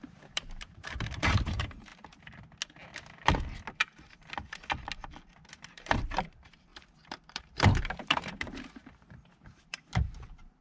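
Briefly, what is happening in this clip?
Compact cordless drill/driver running in two short spells.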